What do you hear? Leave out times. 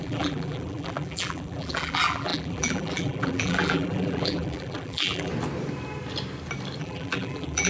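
Close-up chewing and mouth sounds of someone eating momos, with a spoon clinking and scraping against a bowl and plate.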